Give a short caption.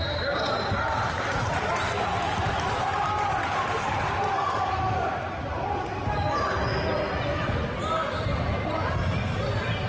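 A basketball bouncing on a hardwood gym floor, with a steady background of spectators talking, echoing in a large hall.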